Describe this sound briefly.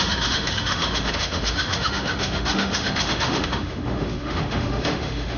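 Hand sawing metal with a hacksaw blade, cutting through a seized shaft and bearing at the wheel hub of an AMF 82-30 vertical ball lift. It is a continuous back-and-forth rasp.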